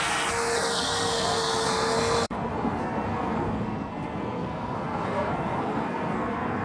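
Electric hedge trimmer running with a steady hum and buzz, cutting off suddenly about two seconds in. After it a softer steady rushing noise continues.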